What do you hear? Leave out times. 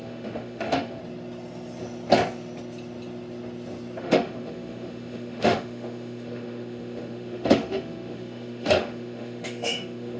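Sunbeam countertop microwave oven running: a steady electrical hum.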